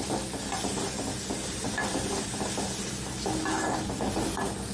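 Chopped tomatoes, shallots and spices sizzling in oil in a metal kadai as they soften, stirred with a metal spoon that scrapes and clicks against the pan every second or so.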